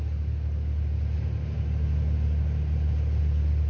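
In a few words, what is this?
boat engine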